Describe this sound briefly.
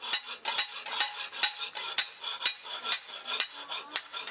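Small hand hammer tapping a steel blade on a small anvil.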